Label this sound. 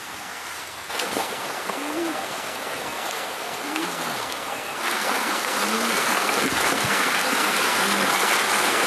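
stream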